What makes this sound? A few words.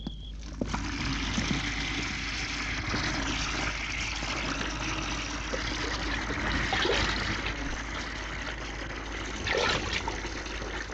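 water tap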